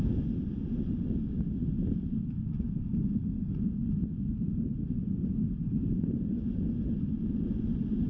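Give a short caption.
Wind buffeting the microphone of a moving camera: a loud, steady low rumble.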